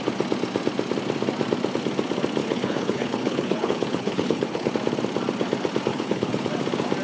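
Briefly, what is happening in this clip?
Honda motocross bike's single-cylinder four-stroke engine idling, a fast, even pulse that holds steady throughout.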